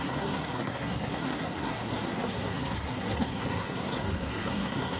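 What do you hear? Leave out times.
Auto rickshaw's small engine running steadily, heard from inside its open cabin, with a faint steady whine over the rumble.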